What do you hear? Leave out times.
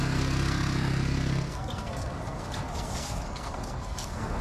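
Car driving over a cobbled street.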